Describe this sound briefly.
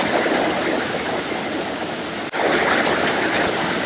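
Steady rush of a fast-flowing creek.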